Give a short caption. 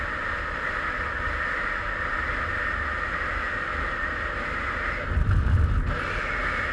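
Derbi Senda Xtreme 50's 50 cc two-stroke engine running at a steady cruising speed, heard muffled under wind and road noise.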